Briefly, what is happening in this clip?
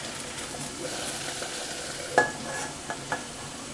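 Steady hiss of water boiling hard in a pot under a stainless steel pan set up as a double boiler.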